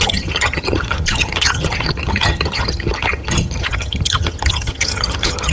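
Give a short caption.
Close-miked chewing of squid ink pasta with shrimp and cherry tomatoes.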